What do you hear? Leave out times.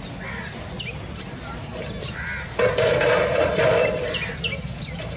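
Outdoor ambience with small birds chirping and calling throughout.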